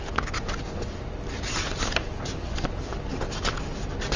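Sheets of paper being handled and leafed through, rustling with scattered small crackles and clicks.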